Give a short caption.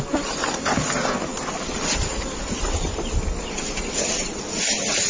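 Honeybees buzzing at an open hive, with scattered knocks and scrapes as the hive's metal-covered lid is handled and lifted off. A steady high-pitched whine runs under it all.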